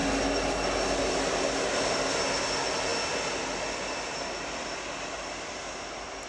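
BNSF diesel-electric locomotive passing, its engine running with a steady low hum and a thin high whine, fading gradually from about halfway through as it moves away.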